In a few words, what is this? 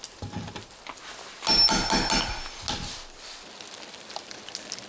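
hammer and chisel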